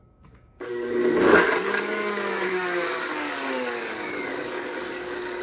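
Countertop blender switched on about half a second in, packed with frozen mango. Its pitch sinks steadily as the motor slows under the load, the sign that the fruit is frozen too hard to blend.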